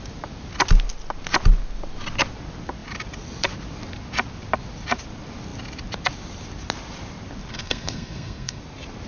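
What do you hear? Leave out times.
Knife whittling a wooden stick: a quick run of short, sharp slicing cuts.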